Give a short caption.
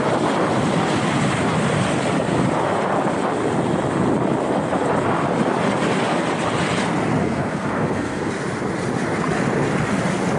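Surf breaking and washing over a rock breakwater, a steady rush of sea noise, with wind buffeting the microphone.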